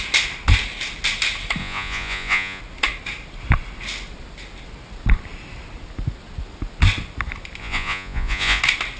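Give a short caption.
Irregular sharp clicks and knocks of airsoft gunfire around a small plywood building.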